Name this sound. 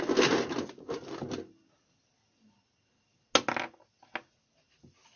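plastic toys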